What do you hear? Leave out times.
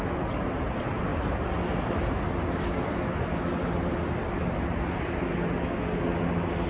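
City street ambience: a steady wash of traffic noise with the low hum of passing engines.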